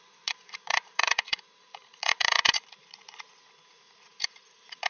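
Wooden strips and a wooden grooving plane being handled and set down on a worktable: short bursts of light wooden clicks and clatter, about a second in, around two and a half seconds, and again near the end.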